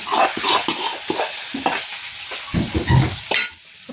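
Steel spoon scraping and tapping as chicken filling is spread over chapatis: irregular scrapes and small clicks over a steady hiss, with a dull thump about three seconds in and a sharp click just after, then it goes quieter.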